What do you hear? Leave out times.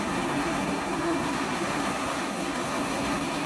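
Scania DC13 six-cylinder diesel engine of a self-propelled drum wood chipper running steadily with no wood being fed, with a steady whine of several tones over the engine noise.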